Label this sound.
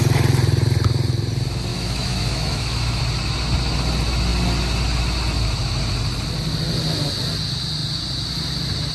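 motorcycle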